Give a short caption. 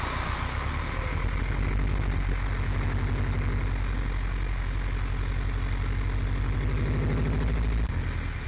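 Subaru Impreza WRX RA's turbocharged flat-four, with a stainless exhaust, running at low revs as the car rolls slowly.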